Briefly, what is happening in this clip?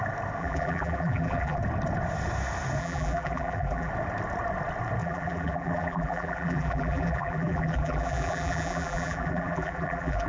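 Scuba breathing underwater through a regulator.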